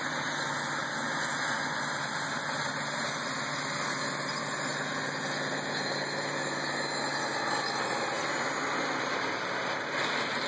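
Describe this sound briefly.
John Deere four-wheel-drive tractor's 15.7-litre turbocharged eight-cylinder diesel running steadily under load as it pulls a field cultivator, growing louder as it approaches.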